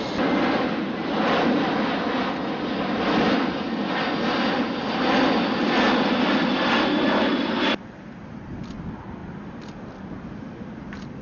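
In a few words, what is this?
jet aircraft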